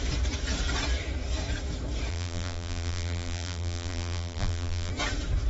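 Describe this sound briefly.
Hands working chebakia dough, shaping it into small balls: soft rubbing with a few faint taps and clicks over a low steady hum.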